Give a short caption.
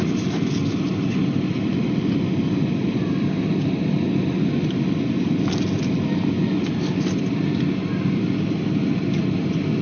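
Powdery freezer frost being chewed close to the microphone, with sharp crunches now and then over a steady low hum.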